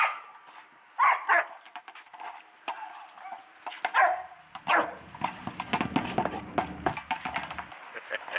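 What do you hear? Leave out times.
A dog barking.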